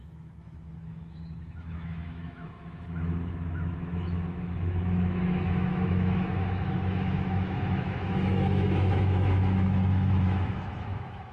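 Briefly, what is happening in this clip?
A motor vehicle driving past.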